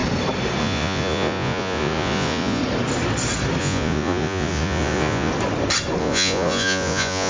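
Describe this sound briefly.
Railway passenger coaches rolling past on a curved track, their wheels clattering steadily over the rails.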